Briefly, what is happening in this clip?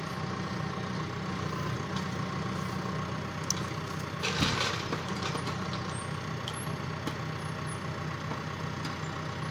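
John Deere 6115M tractor's four-cylinder diesel engine running steadily while it powers a timber trailer's hydraulic loading crane.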